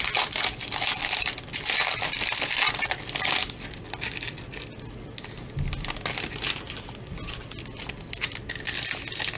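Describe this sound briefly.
Trading card pack wrappers being torn open and crinkled, in two long spells of crackling with a few soft knocks between them.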